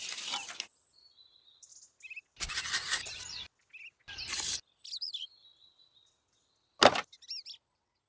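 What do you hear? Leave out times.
Tiny trowel scraping and smoothing wet cement over miniature bricks in several short strokes, with birds chirping in the background.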